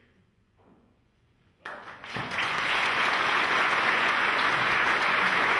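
Audience applause breaking out suddenly about two seconds in after a moment of near quiet, swelling within half a second to steady, dense clapping.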